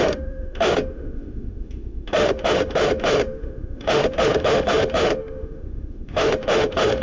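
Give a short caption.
Airsoft G36 rifle firing: three separate shots early on.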